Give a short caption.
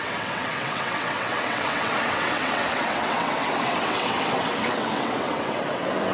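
Road traffic on a motorway bridge, with lorries and cars crossing.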